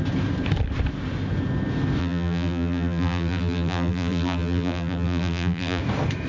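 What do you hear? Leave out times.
Steady low rumble inside a passenger train carriage.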